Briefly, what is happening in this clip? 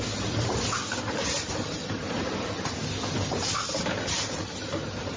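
Four-cavity PET bottle blow-moulding machine running: a steady mechanical din broken at irregular intervals by short sharp hisses and clacks.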